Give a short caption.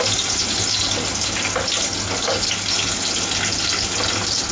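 Sliced onions sizzling steadily in hot ghee and oil with whole spices.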